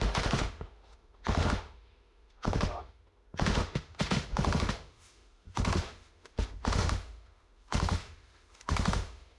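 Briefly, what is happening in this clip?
Rifle fire at close range.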